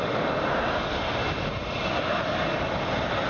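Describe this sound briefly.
Embraer E190 airliner's two GE CF34 turbofan engines running steadily as the jet taxis, a continuous jet rush and whine.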